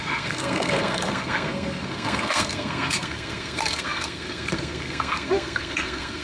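Hands swishing and squeezing glass noodles in water in a stainless steel bowl, with a wet splashing and trickling, and a few sharp clicks around two and a half to three and a half seconds in.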